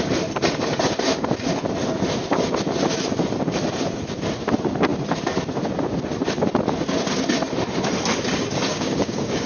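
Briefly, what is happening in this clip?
Suburban electric train running, heard from an open coach doorway: a steady rumble and rattle of wheels on the rails, with many sharp clicks over rail joints.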